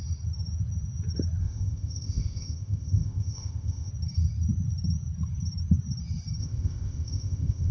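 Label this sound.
rocket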